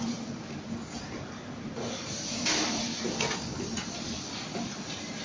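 QF-682 automatic heel nailing machine running: a steady mechanical hum and rattle from its nail feeder, with a few sharp clicks and a brief hiss about two seconds in.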